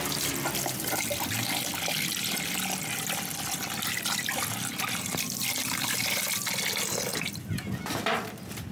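Water from a garden hose pouring and splashing into a small glass aquarium as it is rinsed, with many small splashes and drips. There is a sharp knock near the end, and then the splashing falls away.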